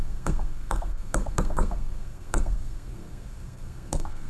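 Stylus pen tapping keys on a tablet's touchscreen keyboard: about eight sharp, uneven clicks, most of them in the first two seconds and a last one about four seconds in.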